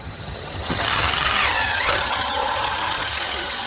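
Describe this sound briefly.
Craftsman cordless impact driver running, driving screws into wooden framing studs in two runs.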